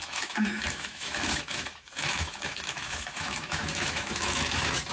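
Thin plastic packaging bag crinkling as it is pulled open by hand and rummaged through, loudest near the end.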